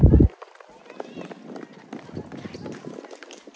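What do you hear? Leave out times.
Basketball players running on a hard court, with footsteps and short knocks, while high-pitched girls' voices call out.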